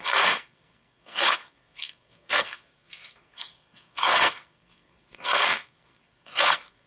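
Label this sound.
shovel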